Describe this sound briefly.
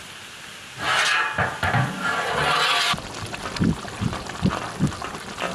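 A large pot of thick tamarind-and-coconut curry gravy at a hard boil.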